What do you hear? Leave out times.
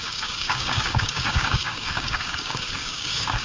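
Mountain bike tyres rolling over a thick layer of dry fallen leaves: a continuous rustle.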